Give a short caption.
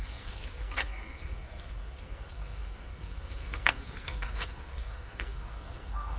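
Crickets trilling steadily in two high, unbroken tones, with a few sharp knocks and taps scattered through.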